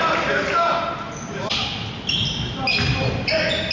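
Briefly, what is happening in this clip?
Basketball dribbled on a hardwood gym floor during play, with many short, high sneaker squeaks as players cut and stop, all echoing in the large hall.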